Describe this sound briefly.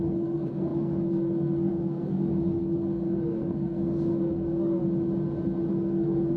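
Cabin drone of an Airbus A320 taxiing on the ground: a steady, unchanging hum with a lower rumble beneath it.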